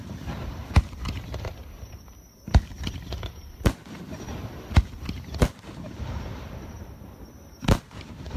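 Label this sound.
fireworks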